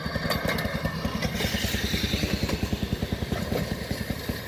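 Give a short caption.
Railway motorcars (track speeders) approaching along the rails, their small engines running with a rapid, even putter that grows louder as the lead car draws close. Sharp clicks as the wheels cross rail joints come through several times.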